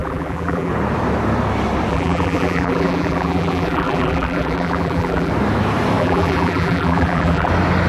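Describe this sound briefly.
A passing motor vehicle.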